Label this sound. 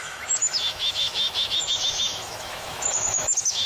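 birds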